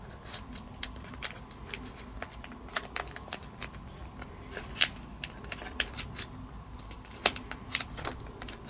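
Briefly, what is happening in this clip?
Origami paper crinkling and crackling in the fingers as its flaps are pushed in and reverse-folded, with many small irregular clicks throughout.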